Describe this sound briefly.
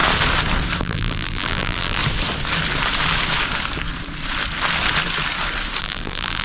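Bicycle tyres rolling along a dirt farm trail: a steady crackling rustle full of small clicks, over a low rumble.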